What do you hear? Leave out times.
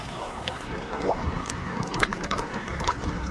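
Sea kayak being paddled: the paddle blades splash in the water in irregular strokes, with wind rumbling on the microphone at times.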